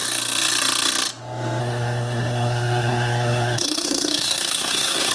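Disc sander running with a steady motor hum. The disc hisses loudly as work is pressed against it for about the first second, eases off, then grinds again from about four seconds in until near the end.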